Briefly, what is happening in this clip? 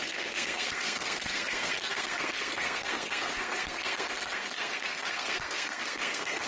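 Audience applause from a small crowd: dense hand clapping that breaks out suddenly and keeps up at a steady level.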